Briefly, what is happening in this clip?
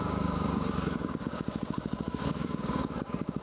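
Yamaha WR250R's 250 cc single-cylinder four-stroke engine on the move.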